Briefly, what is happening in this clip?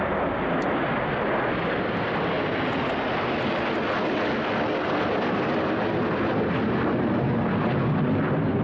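Pair of Panavia Tornado GR4 jets, each with two RB199 turbofans, passing low overhead in close formation: loud, steady jet noise that grows deeper as they pass and fly away.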